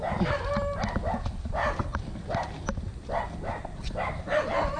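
A dog barking over and over, about two barks a second, with a few sharp clicks among the barks.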